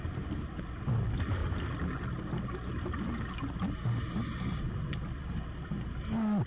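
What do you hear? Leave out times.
Steady, muffled underwater noise picked up through a dive camera's housing: a low rumble with a hiss and no distinct events.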